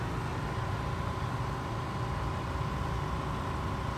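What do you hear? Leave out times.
Mark VII ChoiceWash XT rollover car wash running, its spinning foam brushes scrubbing a car amid water spray, heard through the bay's glass window. It is a steady wash of noise over a low hum, with a faint whine.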